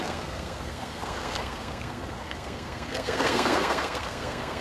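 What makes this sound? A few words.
ocean waves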